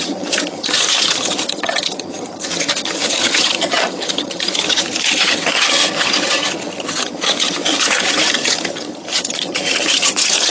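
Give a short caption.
Plastic foil blind bag of LEGO Minifigures being torn open and crinkled by hand.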